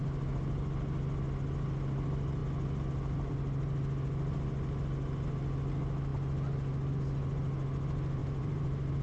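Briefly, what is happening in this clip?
Helicopter in flight: a loud, steady rotor and engine noise with a strong low hum that does not change.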